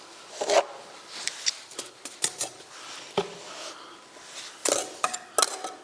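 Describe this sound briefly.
A brush swishing water onto a dry old brick wall to wet it so new mortar will set better.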